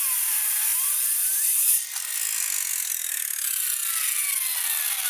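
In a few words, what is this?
power saw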